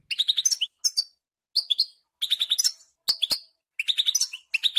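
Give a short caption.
European goldfinches twittering and singing in quick, tinkling chirps.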